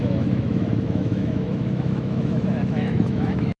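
A steady engine running at idle, with faint voices in the background. The sound cuts off abruptly near the end.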